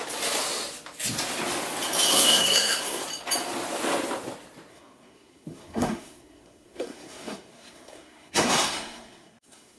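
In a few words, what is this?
kitchen clatter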